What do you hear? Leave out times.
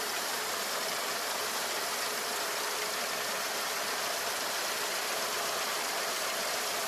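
Farm machine running steadily under load: a continuous engine drone mixed with a dense mechanical clatter of gears and moving parts.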